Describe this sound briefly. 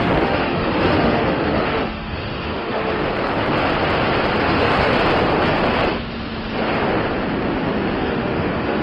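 Heavy wind noise on a helmet-mounted camera's microphone from riding a motorcycle at speed.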